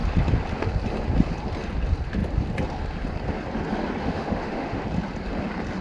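Wind buffeting the microphone, a steady low rumble with a few louder thumps right at the start.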